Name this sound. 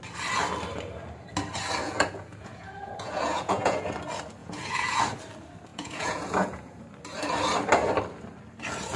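spoon stirring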